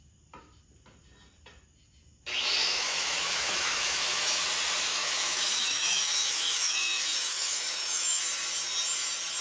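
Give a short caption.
A few handling clicks.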